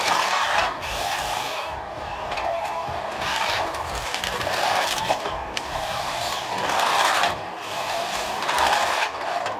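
Forestry harvester head processing a felled tree stem: the stem is fed through in repeated loud crunching, scraping bursts about every one to two seconds as the delimbing knives strip the branches, over the faint hum of the machine's engine and hydraulics. A steady low engine hum starts near the end.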